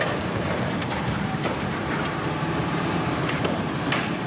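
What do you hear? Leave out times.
Volvo EC480E high-reach demolition excavator running steadily under load, with scattered sharp metallic cracks and clanks as its demolition attachment tears into a steel silo.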